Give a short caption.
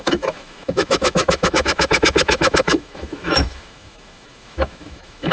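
Walnut wood handle being filed and sanded by hand. Bursts of fast, even rasping strokes give way to longer, smoother stretches of sanding.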